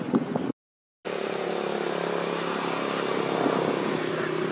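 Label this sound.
engine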